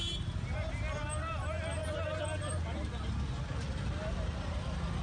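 Street traffic and wind rumble on the microphone, with a short vehicle horn toot just under a second long near the start, followed by people's voices calling out over the noise.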